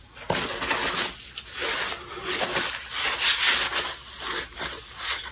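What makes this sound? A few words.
rustling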